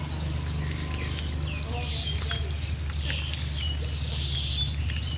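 Birds chirping and twittering in quick short calls, over a steady low hum.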